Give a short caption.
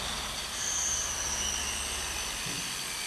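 Electric angle grinder cutting into a marble block.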